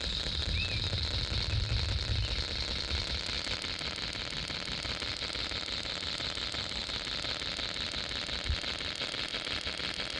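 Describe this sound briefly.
Radio-controlled MAN 6x6 tipper truck model driving over gravel, its simulated diesel engine running with a fast, even knocking beat.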